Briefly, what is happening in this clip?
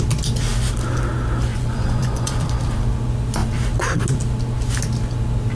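Computer keyboard being typed on: irregular key clicks in short runs.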